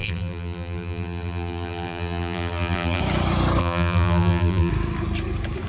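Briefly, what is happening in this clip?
A vehicle passes on the road.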